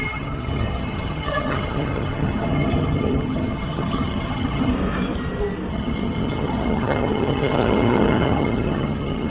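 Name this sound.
car horn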